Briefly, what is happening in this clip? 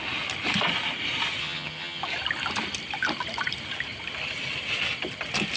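Wet fishing net being hauled by hand into a small boat, with water splashing and dripping off the mesh and irregular small knocks and patters.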